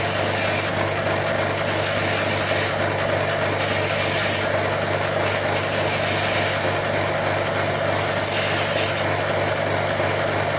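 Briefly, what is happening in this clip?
Small electric bench belt sander running with a steady motor hum while a short ring of metal tubing is ground on the belt; the high grinding hiss swells and eases several times as the piece is pressed on and lifted.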